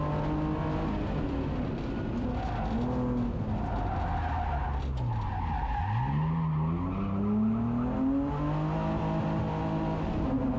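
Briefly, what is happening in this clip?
Race car engine heard from inside the cockpit at full competition pace, revs climbing and falling again and again.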